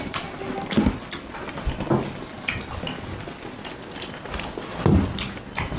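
People eating rice by hand: chewing, with small clicks and scrapes of fingers on steel plates. About five seconds in there is one loud knock, a steel tumbler set down on the table.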